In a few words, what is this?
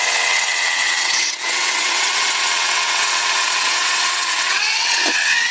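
power drill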